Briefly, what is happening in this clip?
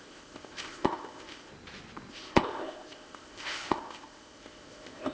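A tennis rally on a clay court.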